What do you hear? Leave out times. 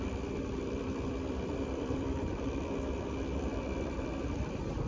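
Motor vehicle engine running amid steady road noise, its hum shifting in pitch a few times.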